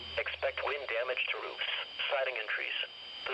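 Only speech: a weather radio's automated voice reading out a severe thunderstorm warning through the radio's small speaker.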